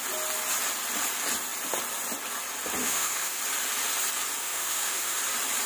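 Diced pork sizzling in oil in a nonstick frying pan, with a spatula stirring it.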